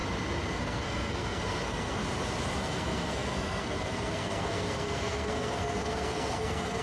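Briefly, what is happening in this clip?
E2 series Shinkansen departing and accelerating away from the platform: its electric drive whines in tones that shift and climb in pitch as it picks up speed, over rolling and running noise that grows steadily louder as the cars pass.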